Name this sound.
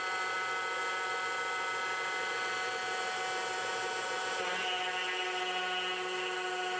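CNC router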